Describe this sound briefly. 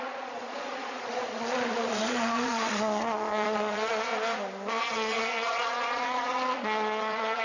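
A rally car's engine driven hard on a special stage, coming closer and getting louder, its pitch climbing and dropping back several times as it revs and shifts.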